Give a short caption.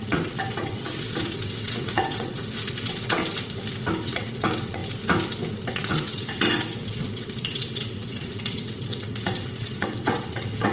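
Food sizzling in a hot frying pan while it is stirred, with the spatula knocking and scraping against the pan.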